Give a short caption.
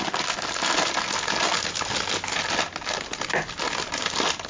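Plastic packaging crinkling and rustling as a rolled diamond painting canvas is unwrapped.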